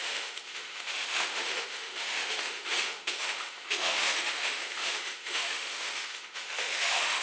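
White tissue paper crinkling and rustling unevenly as it is unfolded and pulled back inside a shoebox.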